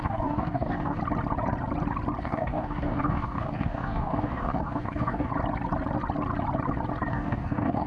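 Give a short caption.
Steady churning and gurgling of water circulating in a 55-gallon aquarium, the continuous flow of its filter.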